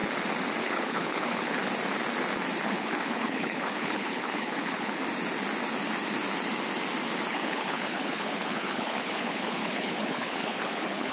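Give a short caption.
Steady rushing noise of rain and a swollen, fast-flowing river in flood.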